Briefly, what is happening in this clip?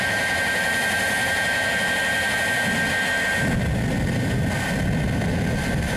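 Shockwave jet truck's jet engines running with a steady high whine.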